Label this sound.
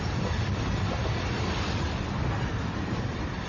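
train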